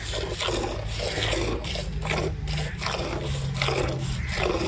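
A water buffalo being milked by hand into a steel bucket: rhythmic squirts of milk into the pail, about two a second.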